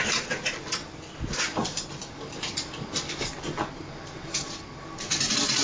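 A small dog scrambling about on a bed: paws rustling on the bedding and claws clicking and scraping on the wooden headboard, in scattered short clicks with a louder stretch of scrabbling near the end.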